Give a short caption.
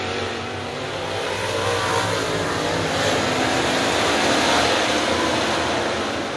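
A pack of dirt-track stock cars racing around the oval, several engines running together in one dense, loud drone.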